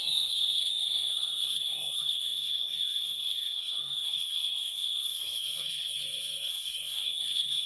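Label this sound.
ultrasonic cleaner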